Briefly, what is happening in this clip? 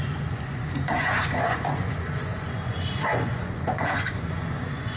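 A wooden spoon scraping and knocking against a nonstick pot as cooked basmati rice is turned and mixed with gravy, in a handful of separate strokes.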